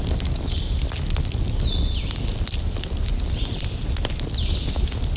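Wood fire burning: irregular sharp crackles and pops over a steady low rumble of the flames.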